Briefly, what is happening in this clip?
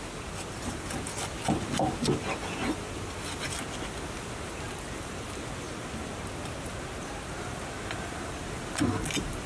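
Meat cleaver chopping raw pork ribs on a round wooden chopping block.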